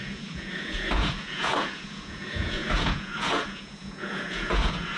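Bare feet stepping up onto and down off a wooden plyo box during step-ups with knee lifts: short, soft sounds in pairs about every two seconds.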